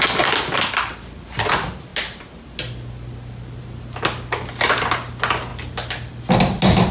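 Plastic food bag rustling and crinkling in short clicky strokes as it is handled and opened. A low steady hum comes in about two and a half seconds in, and a louder knock sounds near the end.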